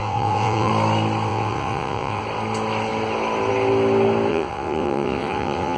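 A motor engine running steadily and growing louder, its pitch shifting down about four and a half seconds in, like a vehicle going by.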